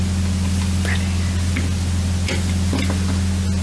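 Fingers with long nails handling a plastic blush palette compact: a few faint taps and ticks, and one sharp plastic click about halfway through. A steady low electrical hum from the camera's built-in microphone runs underneath.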